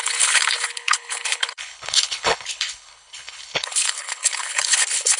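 Short clicks, taps and rustling of flat-pack furniture parts and packaging being handled, broken by a quieter stretch with a low hum in the middle.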